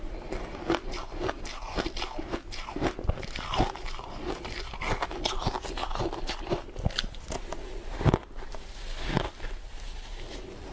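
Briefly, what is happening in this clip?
Shaved ice crunching as it is bitten and chewed, with the crackle of the ice being scooped and squeezed by hand; a dense, unbroken run of small crunches and clicks.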